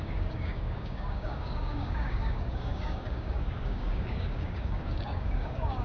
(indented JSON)
{
  "title": "本東倉庫, Yancheng Dist., Kaohsiung City - Light rail tram running",
  "date": "2018-03-30 17:05:00",
  "description": "Circular Line (KLRT), Traffic sound, birds sound, Tourists, light rail transit, Light rail tram running\nBinaural recordings, Sony PCM D100+ Soundman OKM II",
  "latitude": "22.62",
  "longitude": "120.28",
  "altitude": "4",
  "timezone": "Asia/Taipei"
}